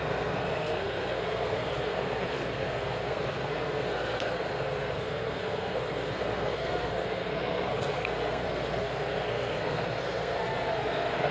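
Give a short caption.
Ballpark crowd ambience: a steady murmur of many voices, broken by a few sharp knocks.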